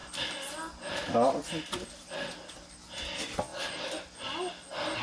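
A hush: a few faint, scattered spoken words, the loudest about one and a half seconds in, over a faint steady hum.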